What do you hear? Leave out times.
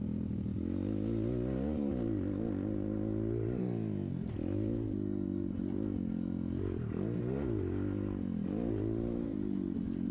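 Thumpstar pit bike's single-cylinder four-stroke engine, heard from on board, revving hard and backing off over and over as the throttle is worked through the corners and straights.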